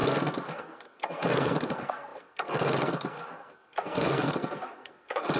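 2002 Polaris Edge X 600 twin-cylinder two-stroke engine being cranked over for a compression test on the mag-side cylinder, in about five separate runs, each strong at first and fading over about a second. The compression builds toward the 125 PSI reading.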